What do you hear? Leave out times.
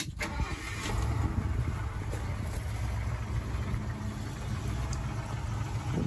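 A 1977 Ford F-100's 302 V8 starting.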